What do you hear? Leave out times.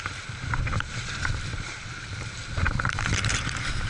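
Whitewater rapids rushing against a canoe, picked up by a camera fixed in the hull as a heavy low rumble, with many short knocks against the boat.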